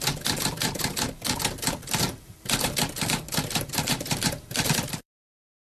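Typewriter typing: a quick run of key strikes, a brief pause about halfway, then another run that stops about four and a half seconds in.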